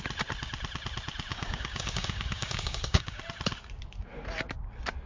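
Airsoft automatic electric gun firing a long full-auto burst, a fast rattle of clicking shots for nearly four seconds, followed by a few single clicks near the end.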